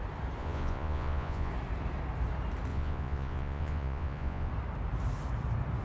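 Steady outdoor background noise: a low rumble with a hiss over it, and a few faint scuffs.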